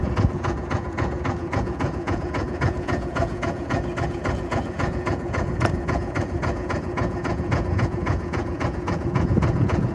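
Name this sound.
boat engine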